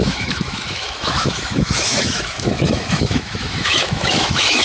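Electric radio-controlled cars running on a dirt track, motor and tyre noise coming and going. Near the end a brighter hiss rises as one passes close, its tyres on loose dirt.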